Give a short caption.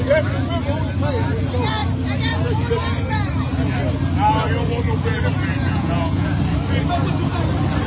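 Street-race cars' engines running with a steady low rumble, under the chatter of a crowd of spectators.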